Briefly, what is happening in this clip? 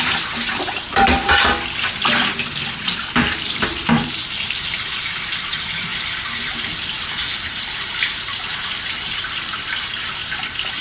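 Kitchen tap running into a stainless steel sink while dishes are washed by hand.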